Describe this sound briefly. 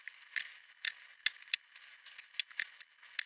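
Hands working on a blue mains hookup plug and its cable.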